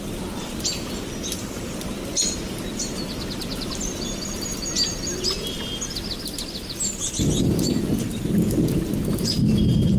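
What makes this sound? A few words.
rainstorm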